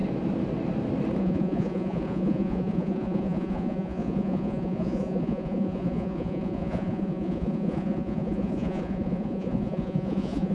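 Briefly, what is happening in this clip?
Inside the cabin of an Airbus A320-214, its CFM56 turbofan engines running at taxi thrust.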